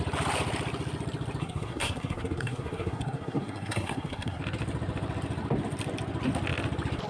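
Outrigger fishing boat's small engine running steadily with a rapid putter. A few sharp knocks cut across it, the loudest about five and a half seconds in.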